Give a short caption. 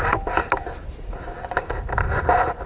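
Wind buffeting the camera microphone as a low rumble, with rustling and a few sharp clicks from handled harness gear and the camera pole.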